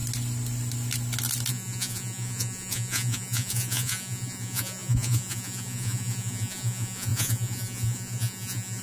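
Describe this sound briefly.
Scattered small sharp clicks and crackles as a pry tool works the cracked display of a Samsung Galaxy A10 off its frame, the heat-softened adhesive coming unstuck.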